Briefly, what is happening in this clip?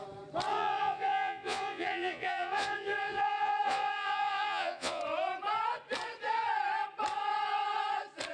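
Matam mourning.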